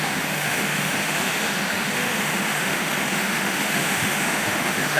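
Steady, fairly quiet harbour noise with the low hum of a boat engine running at a distance, under a haze of wind and water.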